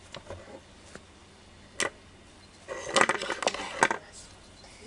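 Sharp little clicks and rattles of small hard objects on a desktop: a single click about two seconds in, a quick cluster of clicking a second later, and one more click near the end.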